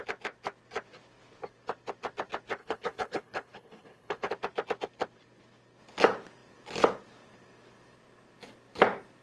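Kitchen knife slicing an onion on a wooden cutting board: quick, even runs of knife strokes, several a second, in three bursts. A few louder, longer strokes follow in the second half.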